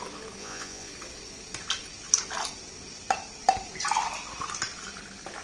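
Liquid dripping and splashing as a steel tumbler is dipped into and lifted out of a steel bowl of liquid: scattered faint drips and small splashes, several in quick succession between about two and five seconds in.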